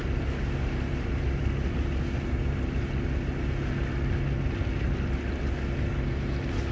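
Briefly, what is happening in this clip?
Steady low engine drone with wind and water noise.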